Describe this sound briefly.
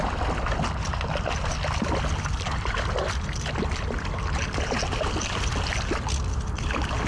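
Water splashing and dripping, with many small scattered ticks and knocks, over a steady low rumble.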